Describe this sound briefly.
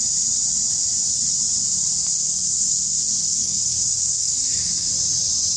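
Steady, high-pitched chorus of insects droning without a break, with a few faint short calls over it.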